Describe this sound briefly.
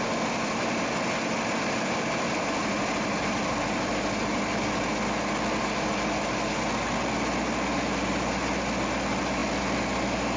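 Cessna 172RG's four-cylinder Lycoming engine and propeller droning steadily, heard inside the cabin on the landing approach.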